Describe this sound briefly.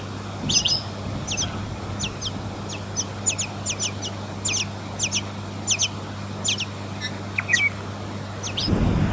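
Tawny-crowned Honeyeater nestlings begging.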